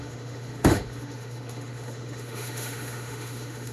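Chicken curry gravy simmering and bubbling in a frying pan, with one sharp, loud clank about half a second in as the glass pot lid is set down; a wooden spoon then stirs through the chicken pieces.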